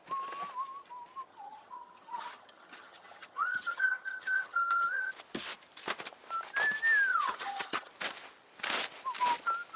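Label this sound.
whistling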